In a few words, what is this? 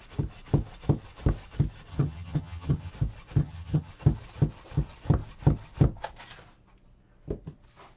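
kitchen knife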